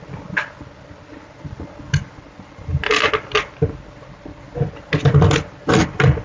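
Rustling and scraping of cloth and a hand brushing close to the phone's microphone, in short irregular bursts that come thickest in the second half, over a faint steady hum.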